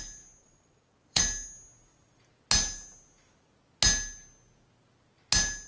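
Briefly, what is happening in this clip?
Small hammer tapping a chisel against a thin steel plate on an anvil, chasing a decorative line pattern into the metal.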